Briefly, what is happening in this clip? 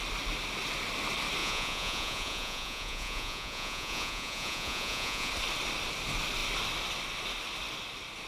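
River whitewater rushing steadily.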